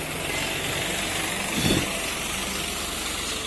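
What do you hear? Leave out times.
Farm tractor's diesel engine idling steadily.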